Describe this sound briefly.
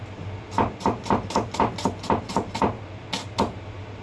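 Cleaver chopping garlic on a wooden chopping board.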